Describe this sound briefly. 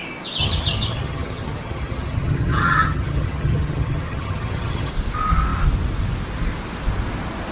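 Forest ambience.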